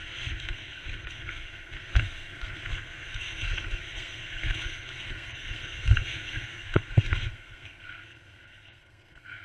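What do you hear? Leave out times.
Mountain bike riding fast down a rough, muddy woodland track: a constant rattling rumble with wind on the microphone, broken by sharp knocks as the bike hits bumps and drops.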